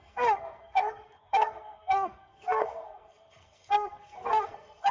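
Coonhounds (English and Walker) barking treed: a steady chop of short barks, about two a second. This is the sign that the hounds are holding a raccoon up the tree.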